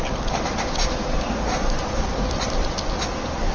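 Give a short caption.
Marker tip dabbing and stroking on sketchbook paper: faint scratchy strokes with scattered light taps.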